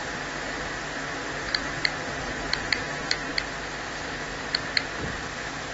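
Computer mouse button clicking: about eight faint, sharp clicks, mostly in quick pairs, over a low steady hiss.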